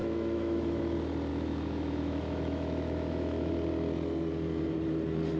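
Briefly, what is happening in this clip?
Honda Monkey's small single-cylinder four-stroke engine running under way, its pitch rising and falling with throttle and gear changes.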